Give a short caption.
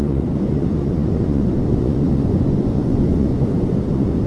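Ocean surf breaking on a sandy beach: a steady low rumble of waves with little hiss above it.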